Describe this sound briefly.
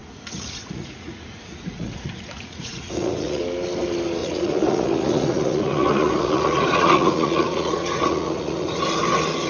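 Kitchen tap running into a rice cooker's inner pot in a stainless steel sink to rinse rice.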